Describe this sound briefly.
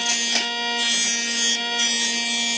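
Jointer-planer running with a steady motor hum, its cutter head shaving a pine board in repeated hissing swells.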